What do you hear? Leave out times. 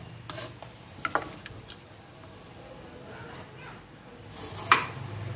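Kitchen knife chopping baby corn on a wooden chopping board: separate sharp knocks at an irregular pace, about seven in all, over a faint low hum.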